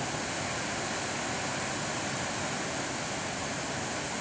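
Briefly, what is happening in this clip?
High Force waterfall on the River Tees pouring into its plunge pool: a steady, even rush of falling water.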